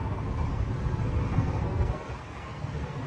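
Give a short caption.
Shatabdi Express coaches running at about 150 km/h: rushing wind and rail noise at an open coach door.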